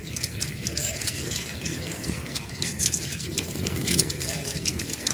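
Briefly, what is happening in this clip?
Many hummingbirds chipping and chattering in quick runs of short, sharp high notes, over the low hum of their wings as they hover and chase one another.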